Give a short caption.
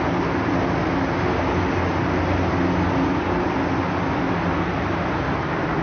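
Steady drone of distant traffic and engines, with low hums that drift slightly in pitch.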